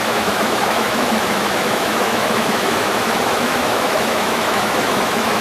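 Steady rushing of stream water, an even noise with no birdsong or calls.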